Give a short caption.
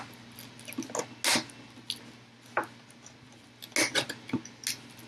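A tough plastic bottle being cut open by hand.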